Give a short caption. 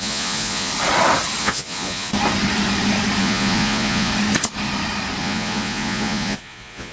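Workshop sounds as wooden panels are fitted into a box.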